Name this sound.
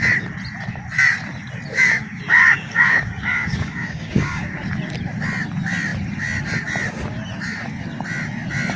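crow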